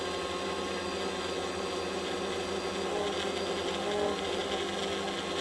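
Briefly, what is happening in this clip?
Drone's motors and propellers running steadily in flight, heard from its own onboard microphone as a hum of several steady tones that waver slightly in pitch.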